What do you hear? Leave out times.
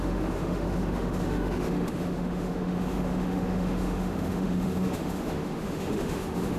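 Dennis Dart SLF single-deck bus heard from inside the passenger saloon, its diesel engine and drivetrain droning as it drives.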